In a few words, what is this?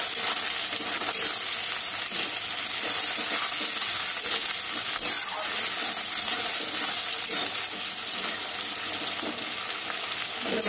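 frying food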